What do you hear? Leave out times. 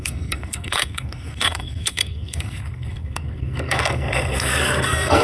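Sharp plastic clicks and taps from handling toy RC controllers.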